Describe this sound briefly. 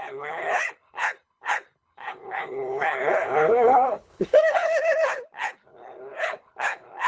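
Dog barking at a cat.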